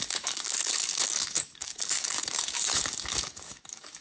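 Foil wrapper of a Yu-Gi-Oh! booster pack being torn open and crumpled by hand: a dense, crackly crinkling and tearing that comes in two spells and eases off near the end.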